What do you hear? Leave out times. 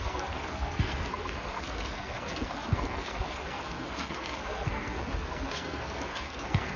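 Shallow creek water running steadily over rocks, with a few faint knocks.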